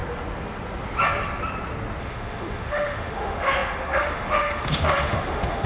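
A dog barking repeatedly in short single barks, with a thump near the end.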